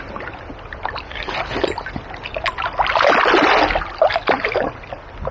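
A hooked barbel splashing at the surface of the river margin as it is drawn into the landing net, with small splashes and then a loud burst of thrashing about two and a half seconds in that lasts about a second, followed by a few sharper splashes.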